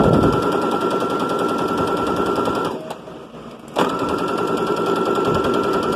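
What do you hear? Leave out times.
Electric sewing machine stitching a seam: a short burst.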